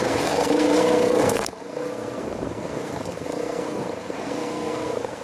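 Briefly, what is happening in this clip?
Dirt bike engine running on a rough woods trail, revving up and down with the throttle, with clatter from the bike over uneven ground.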